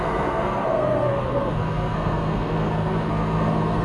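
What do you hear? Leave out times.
John Deere 6230 Premium tractor's engine and turbocharger running steadily under way, heard from inside the cab, with the variable-geometry turbo control switched off.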